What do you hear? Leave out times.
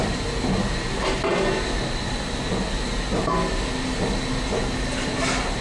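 Eatery din.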